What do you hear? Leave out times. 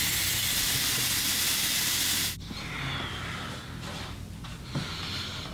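Bathroom tap running full into a sink.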